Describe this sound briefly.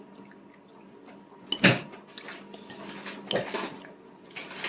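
Scattered light clicks and taps of a toddler's spoon and training chopsticks against a divided plastic dinner plate while eating, over a steady low hum.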